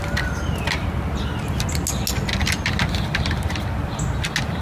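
Scattered sharp clicks and small handling noises, with a pair close together about two seconds in, over faint bird chirps.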